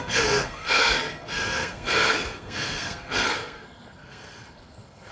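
A person breathing hard in quick, heavy gasps, about seven breaths at an even pace, which stop about four seconds in, leaving faint background noise.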